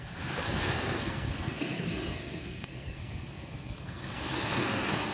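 Small waves washing onto a sandy beach, mixed with wind on the microphone; the wash swells twice, about half a second in and again near the end.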